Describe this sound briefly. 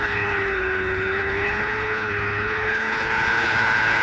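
High-revving sportbike engine on a racing motorcycle, heard onboard with wind rushing past. The revs fall as the rider comes off the throttle into a corner.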